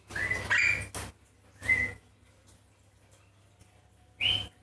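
Javan myna giving short, sharp whistled calls: a quick run of calls in the first second or so, one more about two seconds in, and another after a pause, near the end.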